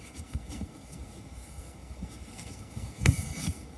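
Needle and thread being pulled through fabric stretched taut in an embroidery hoop: soft scratching and rubbing, with a sharper tap a little over three seconds in.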